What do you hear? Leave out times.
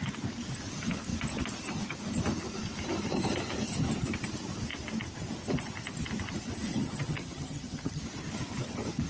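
Wooden dog sled running over snow behind a team of Alaskan huskies: a steady low rumble from the runners, with many irregular clicks and rattles from the sled and its chain.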